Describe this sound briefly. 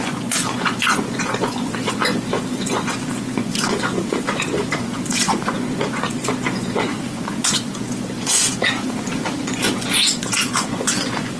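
Close-miked chewing of sauce-covered rotisserie chicken, with wet mouth smacks and clicks at irregular intervals.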